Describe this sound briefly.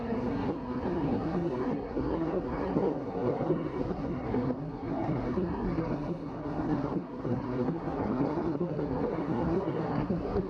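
JR Saikyo Line electric commuter train running steadily between stations, heard from inside the car: a constant rumble of wheels on rail with faint scattered clicks.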